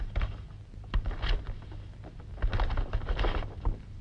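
Rustling and crackling of a large stiff sheet of paper being unrolled and smoothed flat on a table, in several short irregular spells, over a low steady hum.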